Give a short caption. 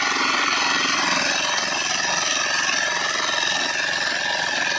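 Ride-on reaper binder cutting standing wheat: its small engine runs steadily under the rapid chatter of the reciprocating cutter bar.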